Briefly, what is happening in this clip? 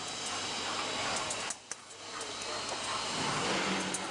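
Pull-up diaper making machine running: a steady mechanical din with a low hum, a thin high whine and scattered sharp ticks.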